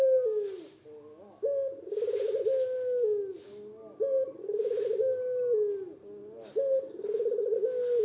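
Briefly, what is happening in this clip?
Ringneck dove (Indonesian local 'puter') cooing over and over, low coos that rise and fall in pitch, one after another with short gaps.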